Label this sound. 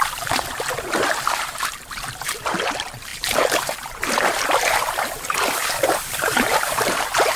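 footsteps in mud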